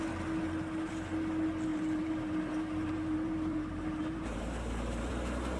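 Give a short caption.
Diesel engines of heavy farm machinery, a Fendt tractor unloading a forage wagon and a JCB wheel loader pushing chopped corn silage, running under load. The sound changes abruptly several times.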